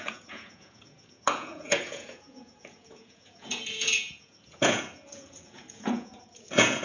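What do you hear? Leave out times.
Garlic cloves, ginger pieces and onion slices dropped and tipped into a glass container: a series of sharp clatters and knocks on the glass.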